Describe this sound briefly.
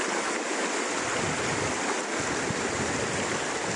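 Shallow river running fast over a rocky bed, a steady rush of water.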